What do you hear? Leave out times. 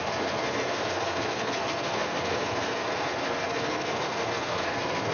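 Hotpoint Ultima WT960 washing machine drum spinning with its door open: a steady motor whine over the rush of the drum.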